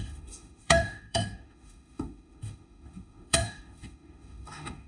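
A metal spoon knocks and scrapes against a glass mixing bowl as cooked rice and flour are stirred together. There are three sharp ringing clinks, about a second in, half a second later, and about three and a half seconds in, with softer taps between.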